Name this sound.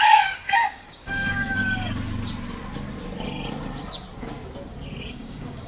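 rustling leaves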